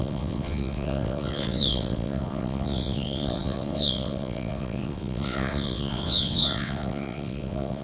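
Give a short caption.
Oriental magpie-robins (kacer) calling.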